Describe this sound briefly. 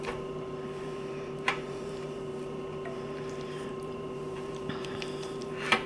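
Silicone basting brush spreading thick sauce over an ear of corn on a wire air-fryer basket, with a few sharp clicks.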